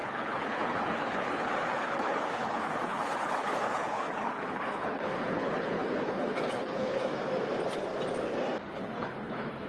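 Tatra T3 tram running close past over worn, uneven track, with steady wheel-and-rail noise. About eight and a half seconds in it cuts off abruptly and a quieter, more distant tram takes over.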